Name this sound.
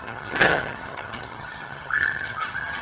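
tool cabinet drawer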